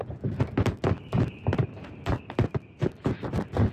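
Aerial firework shells bursting in a rapid, irregular barrage, about four bangs a second, each with a short rumble after it. A thin, steady high whistle sounds over the bangs from about a second in, lasting about a second and a half.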